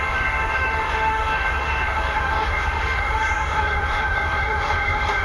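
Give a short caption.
A diesel locomotive's air horn held in a long, steady chord of several notes as an approaching Canadian Pacific freight train draws nearer.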